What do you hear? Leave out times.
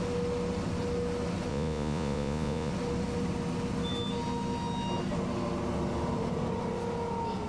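Mercedes-Benz O405 bus driving, heard from inside the cabin: a steady engine drone with a held whine from its ZF automatic gearbox, the howl the bus is known for.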